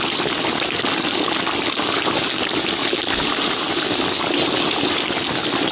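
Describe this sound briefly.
Whole chickens sizzling and bubbling in thick masala in a large kadai, a steady dense crackle with the cooking water cooked off.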